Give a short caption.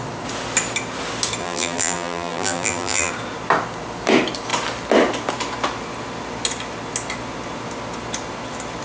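Scattered metallic clicks and clinks of a hand tool and metal parts being worked around a car's throttle bodies and throttle cable.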